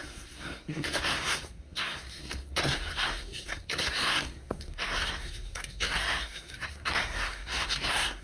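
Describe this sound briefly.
Fingers pressing and turning an egg-coated shrimp in a bowl of dry Italian bread crumbs: the crumbs crunch and rustle softly in uneven strokes, one after another.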